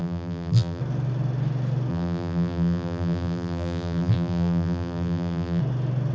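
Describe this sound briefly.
A steady low hum.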